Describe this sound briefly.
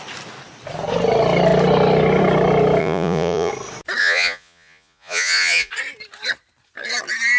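A run of animal calls.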